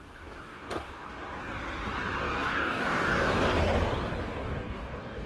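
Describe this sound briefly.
A car driving past.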